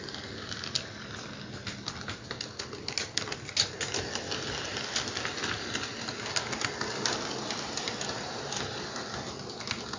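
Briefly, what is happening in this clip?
HO scale model intermodal train rolling past, its metal wheels clicking irregularly over the rail joints over a faint rumble of the cars on the track.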